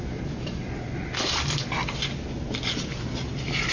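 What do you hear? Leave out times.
A stack of cardboard trading cards handled between the fingers, one card slid behind the next: scattered short slides and taps.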